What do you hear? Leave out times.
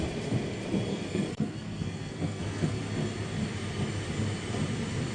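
Running noise of a moving train heard from inside the carriage: a steady rumble of wheels on track with a few clicks.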